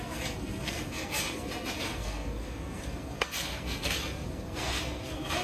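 A long-handled metal ladle scraping and turning rice in a large steel cooking pot: a series of rasping scrapes about once a second, with a sharp metallic knock about halfway through, over a steady low rumble.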